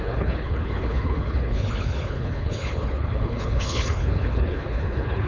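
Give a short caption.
Autorack cars of a freight train rolling past close by: a steady low rumble of steel wheels on the rails.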